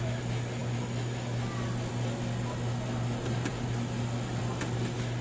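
Soft-serve frozen yogurt machine's refrigeration compressor and fan humming steadily with a low electrical drone, with a couple of light clicks about two thirds of the way through.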